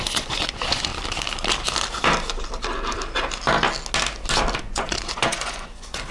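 Clear plastic packaging bag crinkling in the hands as a diamond painting tool kit is pulled out of it, with many short sharp crackles.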